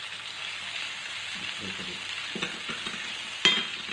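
Lamb shoulder steaks sizzling steadily as they fry in a pan, with a single sharp click near the end.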